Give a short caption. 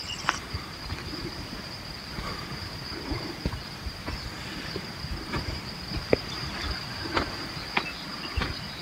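Crickets chirring in one faint, steady high tone.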